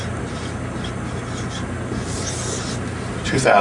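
Dry-erase marker writing on a whiteboard: faint scratchy strokes, with one longer stroke a little past two seconds in.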